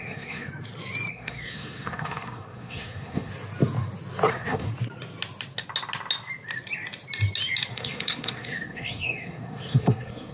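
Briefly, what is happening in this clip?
A straw fire burning, a steady rush full of sharp crackles and pops.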